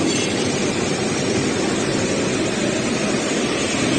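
Richpeace CNC heating-wire sewing machine running, a steady mechanical drone with no distinct strokes.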